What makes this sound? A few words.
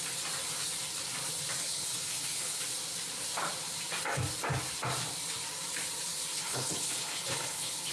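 water tap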